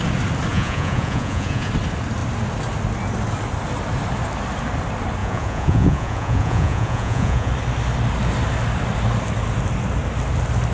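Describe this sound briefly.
Low rumbling wind noise on the microphone, with a few brief thumps.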